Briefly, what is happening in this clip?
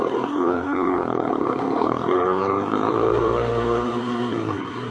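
Sport motorcycle engine heard from the rider's helmet camera.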